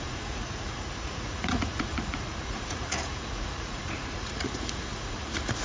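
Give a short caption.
Clicks and knocks of coffee-making by hand.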